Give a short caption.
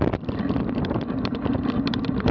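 Wind rushing over the microphone of a bike-mounted camera on a road bicycle moving at speed, over a steady rumble of tyres on the road. Frequent small knocks from road vibration run through it.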